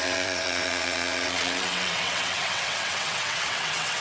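Arena goal horn blaring steadily over crowd noise after a goal, cutting off about one and a half seconds in and leaving the crowd's din.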